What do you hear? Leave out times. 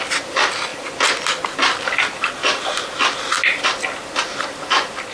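Wooden chopsticks tapping and stirring thick ramen noodles in a bowl.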